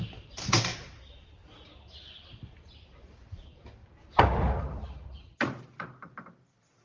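Two loud bangs in a barn stall, about half a second in and near four and a half seconds in, then a few quick clicks, like a gate or boards being knocked as someone moves about the stall.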